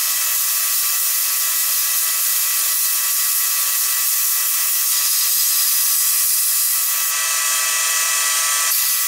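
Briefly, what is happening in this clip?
Sandblast gun in a blasting cabinet hissing steadily as abrasive is blasted onto a small metal toy-truck part, swelling briefly a few times.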